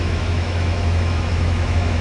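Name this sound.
car engine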